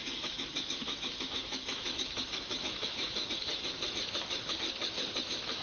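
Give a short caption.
Double Fairlie narrow-gauge steam locomotive working up a gradient, its exhaust chuffing in fast, even beats that grow louder as it draws near and passes.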